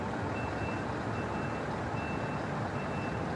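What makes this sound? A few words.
reversing alarm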